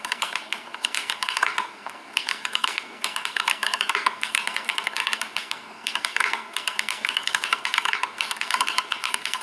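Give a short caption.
Continuous typing on a Matrix Noah V2 mechanical keyboard with lubed Drop Holy Panda V2 tactile switches, a 1.5 mm aluminium plate and PBT keycaps: a quick, even run of key clacks broken by a few short pauses.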